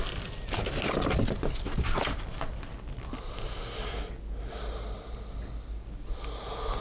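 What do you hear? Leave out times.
A folded paper instruction leaflet being leafed through and unfolded, its pages rustling and crinkling.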